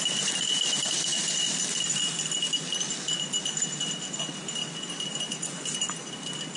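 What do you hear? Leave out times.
Beagles baying on a rabbit's scent line.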